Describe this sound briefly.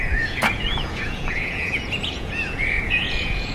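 Small birds chirping and twittering continuously.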